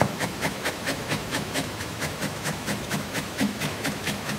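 Felting needle stabbing quickly and evenly into wool, faint soft ticks about four times a second, tacking a rolled piece of core wool onto a felted head.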